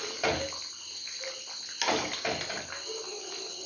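A steel ladle stirring a thick curry in a metal pan, with soft scrapes and a couple of louder knocks against the pan about half a second and two seconds in. A faint steady high whine sits underneath.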